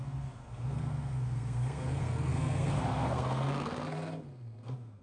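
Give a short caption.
1965 Mustang GT fastback's V8 engine running as the car drives slowly past close by.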